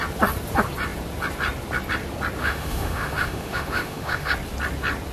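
Domestic ducks quacking faintly in a steady run of short quacks, about four a second.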